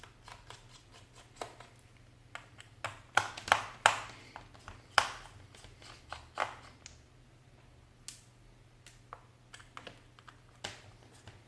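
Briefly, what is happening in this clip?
Hands and a small screwdriver working on an Asus ultrabook's bottom case and screws: scattered light clicks, taps and scrapes.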